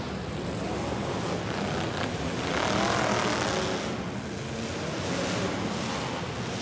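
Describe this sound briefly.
Several demolition derby cars' engines running and revving together, swelling louder a few times.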